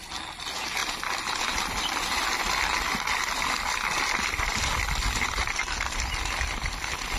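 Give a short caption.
Plastic wheels of a hand-pushed toy bulldozer rolling along rough concrete, a steady gritty rattle made of many small clicks.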